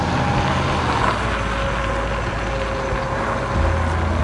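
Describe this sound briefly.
Forklift engine running as the truck drives and manoeuvres, its note rising and falling several times as it is revved.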